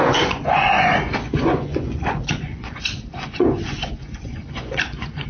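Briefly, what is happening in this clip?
A person eating close to the microphone.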